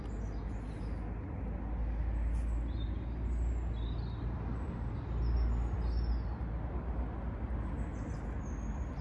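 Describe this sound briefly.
Outdoor ambience.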